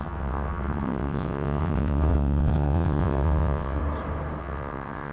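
A motor vehicle drives past close by, its low engine rumble swelling to a peak about halfway through and then fading away.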